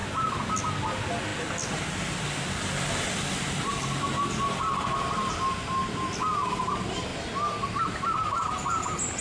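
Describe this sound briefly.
Zebra doves (perkutut) cooing: bursts of quick, evenly repeated notes in rhythmic phrases, with some phrases overlapping. There are a few high chirps from other small birds and a low background rumble.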